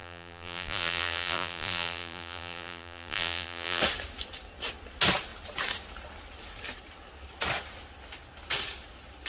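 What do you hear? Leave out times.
Twigs and brush cracking and rustling as a person pushes and works through dense jungle undergrowth.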